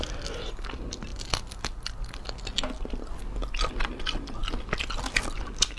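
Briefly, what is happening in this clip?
Close-miked chewing and biting of spicy crayfish tails, a dense run of wet mouth clicks and smacks.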